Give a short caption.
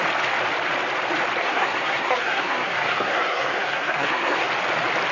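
Shallow stream running over rock slabs and small cascades: a steady rush of water at an even level.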